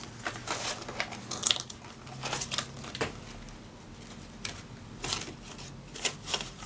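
Crinkling and rustling of a clear plastic binder pocket and paper banknotes being handled, in short irregular bursts, as a 5-euro note is slipped into the pocket.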